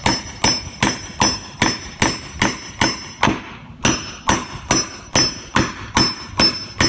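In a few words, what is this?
hammer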